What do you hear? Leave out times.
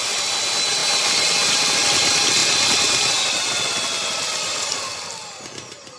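Electric hand mixer running at speed, its beaters whipping a thin egg-and-sugar batter as melted fat is beaten in, with a steady high motor whine.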